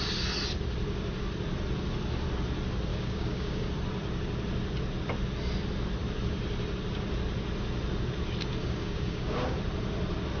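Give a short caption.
Aerosol can of brake cleaner hissing in a series of sprays into a throttle body to clean out its dirty bore.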